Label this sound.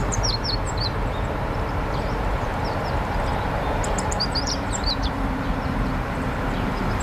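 bird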